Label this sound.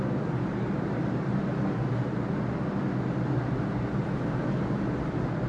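subway train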